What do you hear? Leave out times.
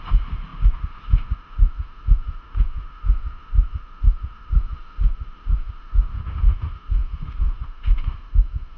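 Wind buffeting the microphone in irregular low thumps over a steady background noise.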